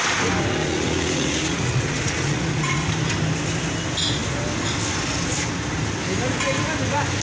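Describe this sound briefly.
Busy roadside food-stall ambience: steady traffic noise and unintelligible background voices, with frequent clinks and knocks of steel ladles, spoons and plates.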